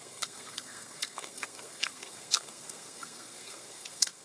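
Close-up chewing of roasted soft-shelled turtle, meat and chewy shell, heard as a string of sharp, irregular mouth clicks every few tenths of a second, with one louder click about four seconds in.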